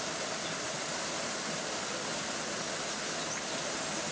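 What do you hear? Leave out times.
Shallow stream running fast over rocks, a steady rushing of water, with a few faint high chirps now and then.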